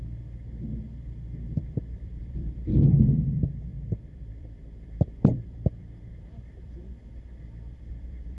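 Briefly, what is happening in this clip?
A football being struck at a goalkeeper in training.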